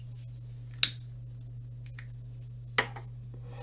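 Two sharp clicks about two seconds apart, with a fainter click between them, over a steady low hum.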